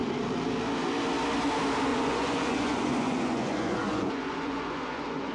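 A full field of SK Modified race cars running in a pack, a loud dense wall of engine noise. The sound changes abruptly about three and a half seconds in.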